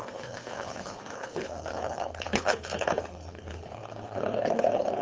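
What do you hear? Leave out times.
Tiny vibrating bug toy, a knock-off Hexbug Nano, buzzing and rattling as it skitters against a plastic laundry basket, with scattered clicks and scrapes.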